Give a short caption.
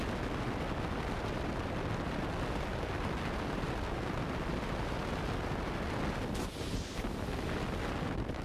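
Freefall wind rushing over a skydiver's helmet camera microphone.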